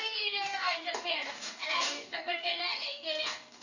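High-pitched children's voices calling out in drawn-out, wavering tones, with several sharp hand claps among them.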